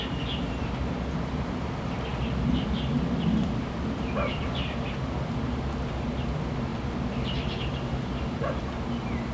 Fishing village, In the dike above, Dog barking, Bird calls, Rainy days
Zoom H2n MS+XY
Linyuan District, 港嘴堤防201號, 22 November 2016, 11:54